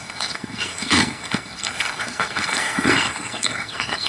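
Goat browsing in a leafy bush, with leaves rustling and one sharp crack about a second in.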